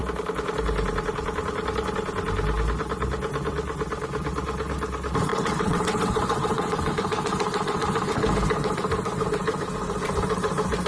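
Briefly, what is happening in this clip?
Retrol miniature steam engine running steadily, with a fast, even clatter from its piston, valve gear and flywheel.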